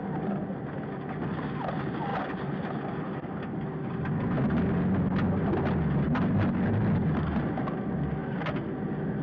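A car engine running under load, heard from inside the cabin, as it drives off-road through tall dry weeds, with repeated sharp cracks and knocks as the vehicle pushes through the brush and over the rough track. The engine gets louder about four seconds in.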